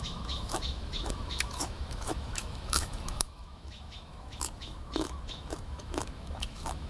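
Close-up crunching and chewing of crisp raw pea eggplants, quick sharp crunches one after another with a short lull about three and a half seconds in.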